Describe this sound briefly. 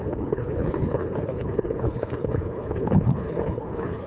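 RipStik caster board rolling along a concrete sidewalk: a steady rolling rumble of the wheels with frequent clicks and knocks.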